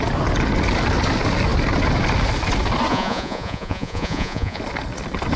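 Downhill mountain bike running over a dirt trail: a rumble of tyres and wind with many small rattles and knocks from the bike, easing off about two and a half seconds in.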